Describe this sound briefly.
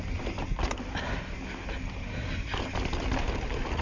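Specialized Stumpjumper mountain bike riding down a rough dirt trail: a steady rumble and rattle of tyres and frame over the ground.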